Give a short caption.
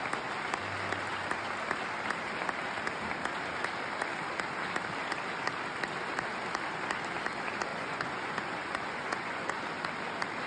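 Audience applauding steadily.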